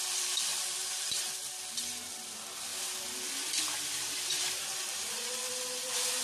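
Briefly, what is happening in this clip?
Spatula stirring and scraping shredded sagisi palm heart in a steel wok, with a steady sizzle of frying.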